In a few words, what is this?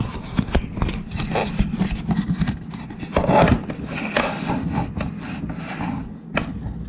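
handling noise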